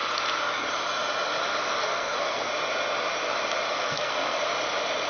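Small handheld heat gun running steadily, blowing hot air onto sublimation shrink wrap around a mug to shrink it.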